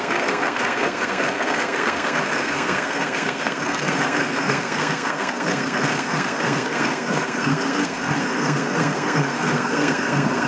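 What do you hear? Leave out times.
Blendtec Total Blender's 3 hp direct-drive motor running its ice-crush cycle, the blade grinding ice cubes into slush.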